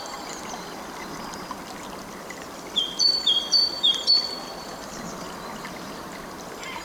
Siaudiniai, Lithuania, at river
some quitness at river